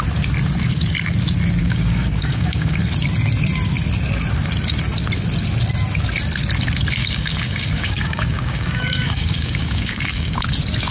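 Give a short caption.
A thin stream of water trickling over a small plastic toy truck and the hand holding it, with many small drips and splashes.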